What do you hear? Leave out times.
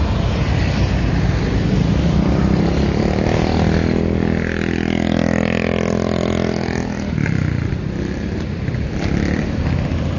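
Street traffic, mostly motorcycles and cars going past on a busy road.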